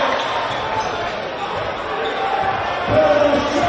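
Crowd voices and shouting in a packed, echoing gym, with a basketball bouncing on the court: a few dribbles about three seconds in and near the end.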